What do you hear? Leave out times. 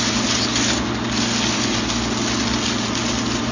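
Steady low hum and even background hiss of a workshop room, with no distinct sound event.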